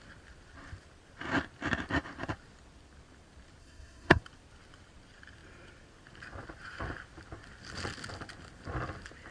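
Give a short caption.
Ice-climbing gear working on a frozen waterfall: ice tools and crampons scraping, chipping and crunching at hard, brittle ice that the axes won't bite into, with metal gear clinking.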